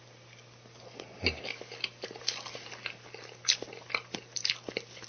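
Close-miked mouth chewing a soft chocolate layer cake: scattered small wet clicks and smacks, starting about one and a half seconds in, over a faint steady low hum.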